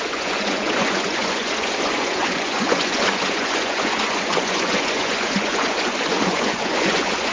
river Drava, Loka - murmuring stone
Starše, Slovenia, 29 November 2015, 14:37